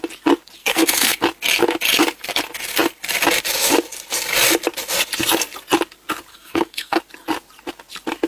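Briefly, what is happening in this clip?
Crushed ice being bitten and chewed close to the microphone.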